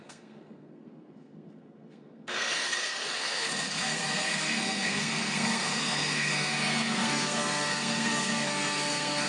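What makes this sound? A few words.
angle grinder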